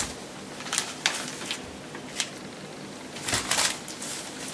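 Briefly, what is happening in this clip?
Young puppies scrambling over newspaper and fleece bedding: scattered rustles and scratches of paper.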